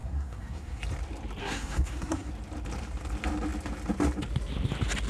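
Sulcata tortoise biting and chewing soft, wet papaya flesh close to a microphone: irregular wet crunches and sharp clicks of its beak, over a low steady rumble.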